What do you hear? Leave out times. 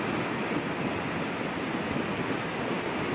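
Muddy floodwater rushing in a torrent, a steady noisy rush.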